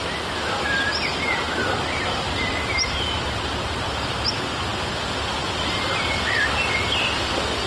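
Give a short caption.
Several birds chirping and singing in short, scattered phrases over a steady outdoor hiss.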